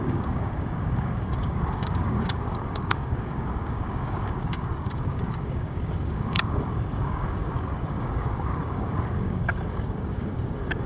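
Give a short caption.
A hoe chopping into grassy soil: scattered dull knocks and scrapes over a steady low rumble.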